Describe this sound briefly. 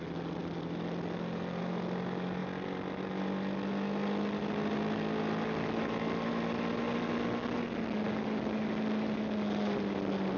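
1962 Matchless G50 single-cylinder racing engine heard from on board at racing speed, its note sinking and climbing several times as the rider works the throttle through the bends, with wind rush over the bike.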